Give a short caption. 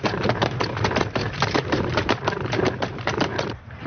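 Horse-drawn carriage driven fast: a rapid clatter of hooves and wheels.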